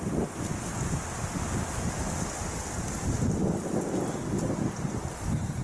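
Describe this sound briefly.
Wind buffeting the camera microphone in uneven gusts, a loud, fluctuating rush of wind noise.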